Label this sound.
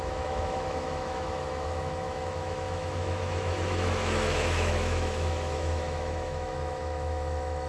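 machine hum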